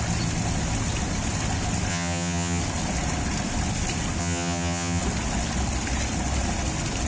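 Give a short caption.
Spring water pouring from a spout in a stone wall and splashing onto a heap of rocks, a steady trickling splash.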